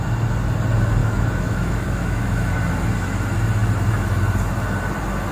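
Steady low hum with a faint even background noise, a pause in the talk of a home recording setup. No single event stands out.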